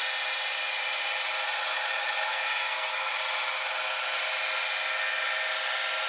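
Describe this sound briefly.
A power tool grinding steel steadily, shaving down the sides of the threads on a knife's rat-tail tang.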